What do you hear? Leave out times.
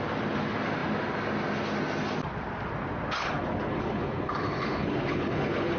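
Carpentry on a wooden barge rafter: about four sharp knocks as the board is set against the purlin ends.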